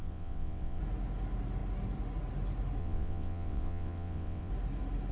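Steady low rumble of a moving tour coach, its engine and road noise heard from inside the passenger cabin.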